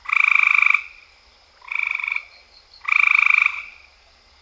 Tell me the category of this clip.
Sound effects > Animals